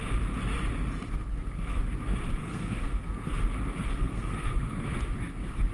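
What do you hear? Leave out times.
Heavy wind noise buffeting the microphone in strong gusts of about 27 mph, a steady low rumble that rises and falls.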